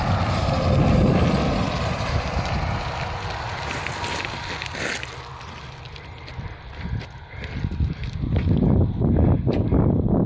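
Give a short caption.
Wind buffeting a phone microphone, a gusty low rumble, over bicycle tyres rolling on a gravel road.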